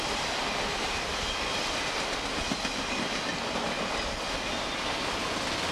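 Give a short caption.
Freight train of enclosed autorack cars rolling past close by: a steady, continuous rumble and clatter of steel wheels on the rails, with thin high squealing tones from the wheels over it.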